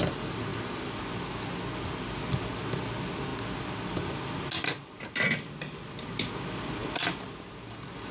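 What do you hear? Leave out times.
Scattered small metallic clicks and taps as hand tools and fingers work on a mobile phone's circuit board and metal frame, over a steady background hiss.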